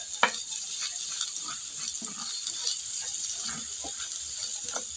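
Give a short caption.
Minced garlic sizzling in hot oil in a frying pan as it is sautéed, with a spatula repeatedly scraping and tapping against the pan as it is stirred.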